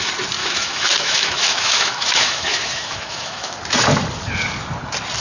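Rustling and snapping of Santolina shrub stems and foliage being pulled out by hand. About four seconds in comes a thump as the cuttings are dropped into a plastic wheelie bin.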